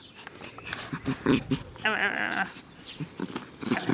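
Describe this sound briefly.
Chihuahua vocalizing in play: low growls.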